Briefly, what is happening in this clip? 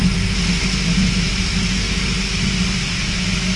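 Passenger train running on the line, heard from inside the carriage.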